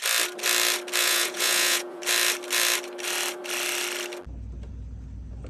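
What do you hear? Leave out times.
Electric sewing machine stitching a row of shirring with elastic thread wound on the bobbin.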